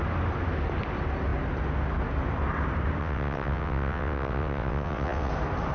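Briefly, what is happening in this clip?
Street background noise: a steady low rumble of traffic, with a few faint clicks.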